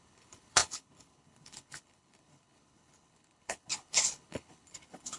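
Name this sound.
dog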